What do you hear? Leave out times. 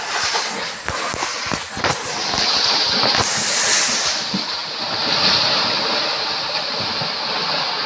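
Two elephants fighting in a muddy stream, churning and splashing the water.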